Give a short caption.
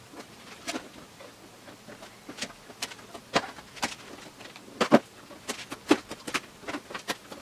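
Scattered light clicks and taps of a wooden octave mandolin body and thin ebony binding strips being handled and pressed along the body's edge by hand.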